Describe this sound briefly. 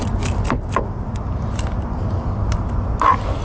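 Metal spoon scraping scales off a fish on a plastic cutting board.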